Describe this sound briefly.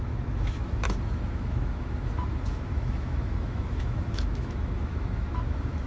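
Steady low rumble inside a car's cabin. Over it come short high touchscreen beeps from the head unit.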